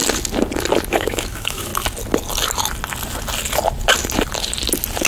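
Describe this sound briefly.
Close-miked eating: a person biting and chewing crunchy food, with a quick, uneven run of crisp crunches and crackles.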